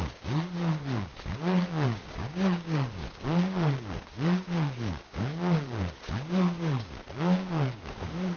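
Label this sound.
bull roarer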